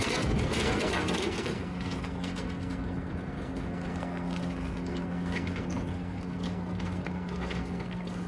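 Mud mower's small engine running steadily as the machine is driven across pavement, after a loud rushing burst in the first second and a half.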